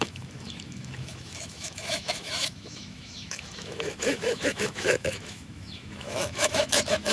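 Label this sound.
knife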